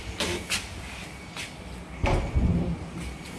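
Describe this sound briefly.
A series of knocks and clunks.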